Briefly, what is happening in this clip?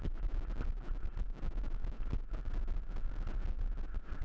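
Wind buffeting the microphone of a helmet-mounted action camera on a mountain bike moving fast downhill, a steady low rumble, with frequent short clattering knocks from the bike jolting over rough, cracked dirt trail.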